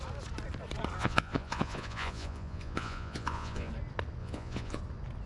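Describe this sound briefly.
Pickleball rallies: sharp pops as paddles strike the hollow plastic ball, with quieter bounces on the hard court, coming in quick irregular series.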